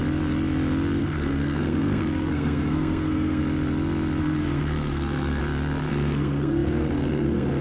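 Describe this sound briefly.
Single-cylinder four-stroke dirt bike engine running under way on a trail ride, its note holding fairly steady with small dips and rises in pitch.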